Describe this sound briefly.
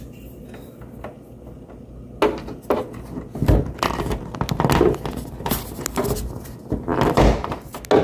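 Plastic panels and covers of a ductless mini split indoor head unit being handled and fitted back into place by hand: irregular knocks, clunks and rattles in two main clusters, with a single knock in between.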